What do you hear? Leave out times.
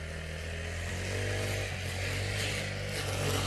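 A small engine running steadily, its note rising and falling at times.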